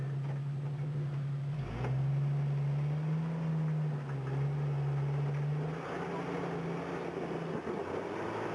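Rock crawler's engine running under load as it climbs over boulders, its note rising and falling with the throttle. There is a sharp knock about one and a half seconds in.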